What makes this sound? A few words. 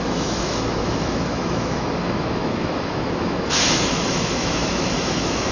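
train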